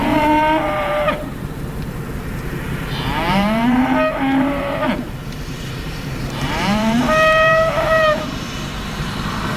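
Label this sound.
cow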